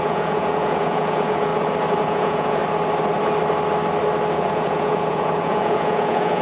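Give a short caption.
Interior running noise of a 2002 Blue Bird CS school bus with a Cummins ISL9 inline-six diesel and Allison B400R automatic: a steady rumble and road noise with a constant whine.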